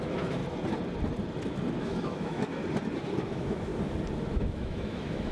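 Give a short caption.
Vintage W-class City Circle tram running along street tram tracks, its wheels and running gear rumbling, mixed with passing road traffic.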